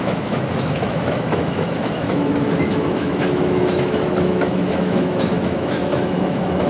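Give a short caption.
Double-deck car-carrier freight wagons rolling past close by, wheels clattering over the rail joints with a steady rumble and hiss.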